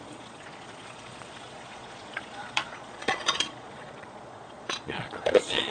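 A metal pot handled against a plastic colander with a few sharp clinks and knocks, then near the end hot water and melted wax poured from the pot through the colander, splashing onto snow.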